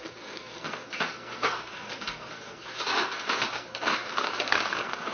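Plastic food packet crinkling and rustling as it is handled and opened, in irregular bursts that are busiest in the second half.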